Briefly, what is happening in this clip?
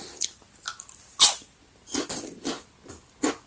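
Chocolate-coated crispy bread being bitten and chewed close up, with sharp, irregular crunches.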